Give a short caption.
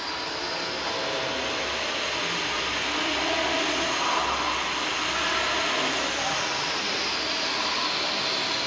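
Steady running noise of a potato chip processing line's machinery: a continuous hiss with faint steady high tones from its motors, without pauses or knocks.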